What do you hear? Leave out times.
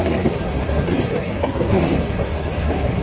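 Freight train of open-top coal cars rolling past at close range: a continuous rumble and rattle of the cars with the clickety-clack of wheels over the rail joints.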